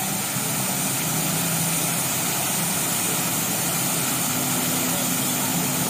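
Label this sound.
motor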